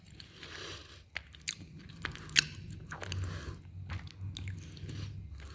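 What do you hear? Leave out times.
Close-up chewing and crunching of brittle black slate pencil pieces in the mouth: irregular sharp crunches between quieter chewing.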